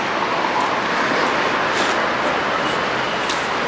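Steady city street noise: an even hiss of passing traffic with no distinct events.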